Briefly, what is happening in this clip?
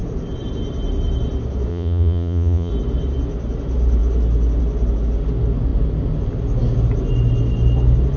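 Charcoal rubbing and scratching on paper as a drawn letter shape is filled in with shading, faint over a low steady hum.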